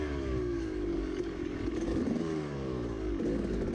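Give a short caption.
KTM dirt bike engine under way, revving up and falling back again and again as the throttle is opened and rolled off through the gears.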